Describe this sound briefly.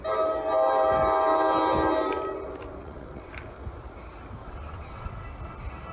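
NJ Transit push-pull train, cab car leading, blowing its horn.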